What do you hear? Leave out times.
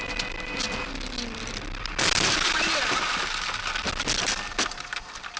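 Car driving on a wet, slushy road, heard from a dashcam inside.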